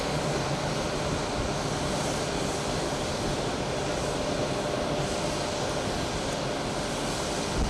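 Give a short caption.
Twin-engine jet airliner's engines running as it rolls along the runway: a steady noise with a faint steady whine through it.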